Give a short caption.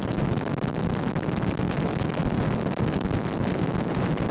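Strong wind buffeting the microphone: a loud, continuous low rumble of wind noise.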